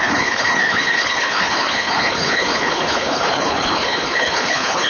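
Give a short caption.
Long freight train rolling downgrade around tight curves, its wheels squealing in high, wavering tones over steady rolling noise.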